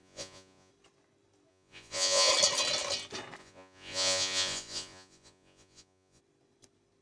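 Soaked urad dal tipped from a steel bowl into a steel mixer-grinder jar, two clattering pours of wet grains against metal about one and a half and three and a half seconds in, followed by a few faint clicks.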